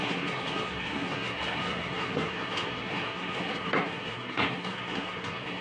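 Kitchen knife cutting a tomato on a plastic cutting board, the blade knocking sharply on the board a few times, three loudest in the second half, over a steady background noise.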